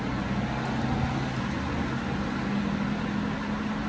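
Steady low background rumble with a faint hum, even throughout.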